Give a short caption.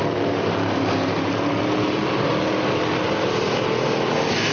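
Several dirt-track race cars lapping together, their engines rising and falling in pitch as they go through the turns. The sound swells several times as cars pass close by.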